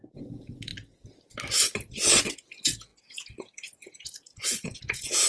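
Close-miked eating sounds: a person slurping and chewing stir-fried instant noodles (Indomie Mi Goreng), with wet smacking and clicking mouth noises throughout. There are two long, loud slurps, one about one and a half seconds in and one about four and a half seconds in.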